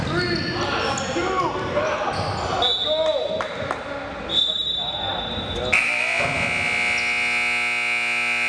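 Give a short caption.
Sneakers squeaking and a ball bouncing on a hardwood gym floor amid players' voices.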